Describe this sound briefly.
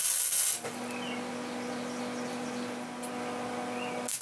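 Electric arc welding on the steel shifter handle of a riding mower, crackling and spitting.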